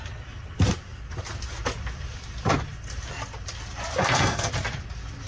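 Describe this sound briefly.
Split red oak firewood being stacked on a slatted wooden floor: four hollow wooden knocks as pieces are set down.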